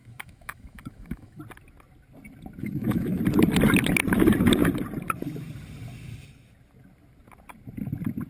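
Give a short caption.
Scuba diver breathing through a regulator underwater: a short hiss with each inhalation.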